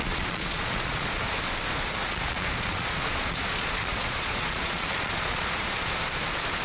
Sec., Yuanshan Rd., Datong Township - Small village
Rainy Day, Thunderstorm, Small village, Traffic Sound, At the roadside
Sony PCM D50+ Soundman OKM II
Datong Township, Yilan County, Taiwan